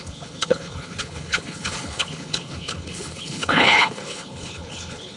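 A man's short, breathy vocal exclamation with falling pitch about three and a half seconds in, over scattered faint sharp clicks while he picks apart grilled bullfrog with his fingers.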